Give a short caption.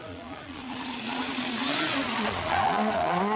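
Rally car engines revving hard through a tight bend, two cars one after the other. Each is heard with its engine pitch climbing and dropping as it brakes, shifts and accelerates away. Between the two passes there are a couple of sharp cracks.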